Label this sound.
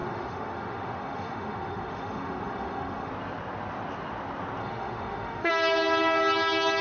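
train horn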